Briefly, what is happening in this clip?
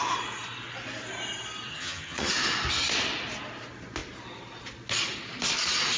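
Kickboxing sparring strikes.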